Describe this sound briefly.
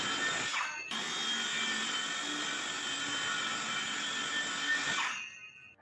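Cordless circular saw cutting through plywood.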